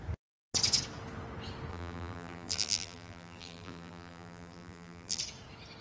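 A small bird chirping in three short, quick bursts about two seconds apart.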